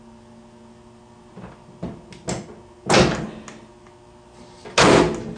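Microwave oven door being worked: a few light latch clicks, then the door shut with a loud thud about two and a half seconds in and again a couple of seconds later.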